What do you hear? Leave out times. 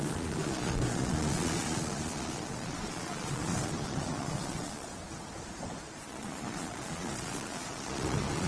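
Sea waves washing in over rocks.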